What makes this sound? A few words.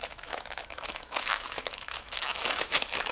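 wrapping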